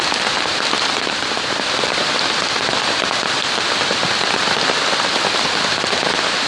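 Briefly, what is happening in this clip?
Steady rain falling on a tent fly and tarp: many separate drop hits over a continuous hiss.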